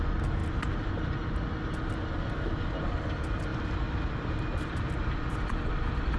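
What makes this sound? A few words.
ambient rumble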